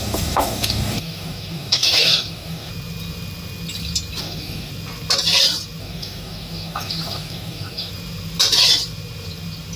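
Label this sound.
cleaver chopping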